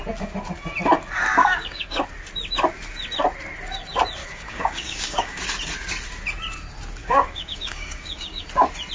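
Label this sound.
chicken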